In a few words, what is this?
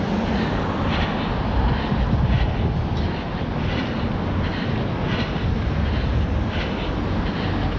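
footsteps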